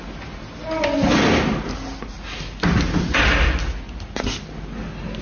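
Sheets of paper being handled and slid about on a cloth-covered table. There are two swishing, rustling sounds about one and three seconds in, then a short knock as a sheet is set down.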